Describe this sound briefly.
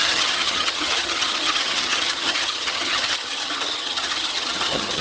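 Kinetic rolling-ball sculpture running.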